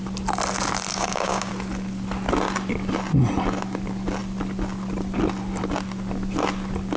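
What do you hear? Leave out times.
Crunchy bite into a deep-fried chicken spiral curry puff.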